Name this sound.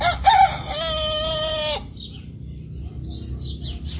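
rooster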